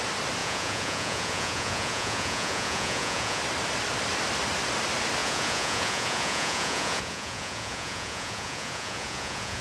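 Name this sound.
hiss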